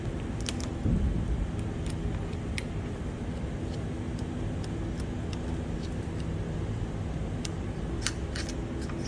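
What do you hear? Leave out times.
Light metallic clicks and taps from the pick tool and parts on an Öhlins steering damper being reassembled in a vise.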